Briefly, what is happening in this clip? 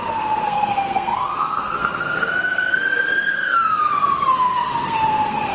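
Emergency vehicle siren in wail mode over steady city traffic noise.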